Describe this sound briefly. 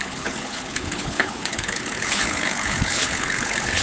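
8-speed bicycle chain running over the sprockets and chainring as the drivetrain is turned, a steady whir with light regular clicks. This is a test run of a freshly fitted missing link.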